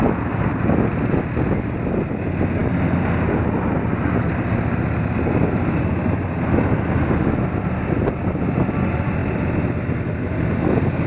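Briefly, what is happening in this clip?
Cruiser motorcycle engine running at a steady road pace.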